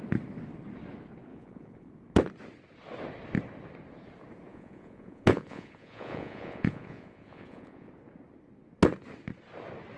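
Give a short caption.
Fireworks display.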